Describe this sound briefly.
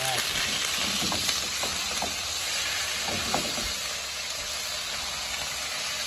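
Diced raw chicken sizzling in hot oil in a frying pan as it browns, stirred and turned with a metal fork that scrapes and taps the pan now and then. The sizzle is loudest just after the chicken goes in and slowly dies down.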